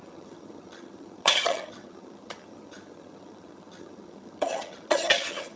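A utensil scraping and knocking against a stainless steel mixing bowl while scooping out thick pudding, in three short bursts: one about a second in and two close together near the end.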